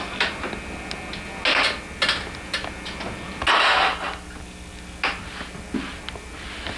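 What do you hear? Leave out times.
Scattered clicks and knocks of wooden kitchen cabinet doors and items being handled on the shelves.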